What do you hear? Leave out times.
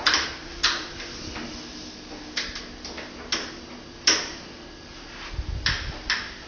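Scattered light clicks and taps at an uneven pace, about nine in all.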